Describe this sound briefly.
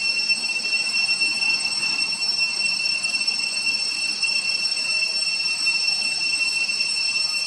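Steady, high-pitched drone of a cicada chorus, several shrill pitches held together without a break.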